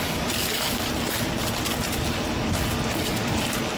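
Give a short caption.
Wheel chocks being pulled out from under a semi-trailer's tandem wheels on gravel: a few faint knocks and scrapes over a steady background rumble.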